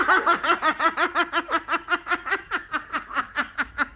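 A person laughing hard: a long, unbroken run of quick, high-pitched "ha" pulses, several a second.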